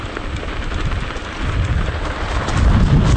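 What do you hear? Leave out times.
Wind rushing over the microphone of a camera carried on a moving bike: a steady low rumbling noise with a few faint rattles from the rough trail.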